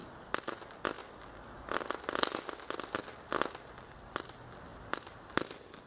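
Ground fountain firework crackling as it burns down, giving off irregular sharp pops, some in quick clusters and some single, over a faint hiss.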